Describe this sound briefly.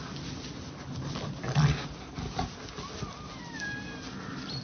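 Zwartbles rams milling and jostling in a straw-bedded pen.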